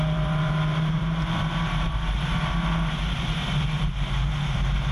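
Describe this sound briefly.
Rally car engine at full stage pace on a gravel road, repeatedly climbing in pitch and dropping back as it accelerates and shifts gears, over constant tyre and gravel noise.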